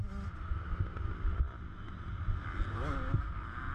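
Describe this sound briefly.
Two-stroke single-cylinder engine of a 2009 Yamaha YZ125 motocross bike, heard from on board while riding the track, its pitch climbing and dropping again and again as the throttle is opened and shut through turns and jumps. A dense low rumble runs underneath.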